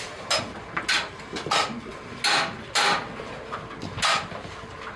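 Cutlery clinking against dishes: about six sharp, ringing clinks at irregular intervals.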